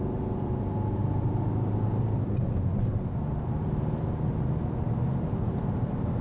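Engine and road noise of a Peugeot car heard from inside its cabin while driving: a steady low hum.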